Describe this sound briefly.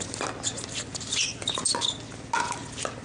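Pickleball rally.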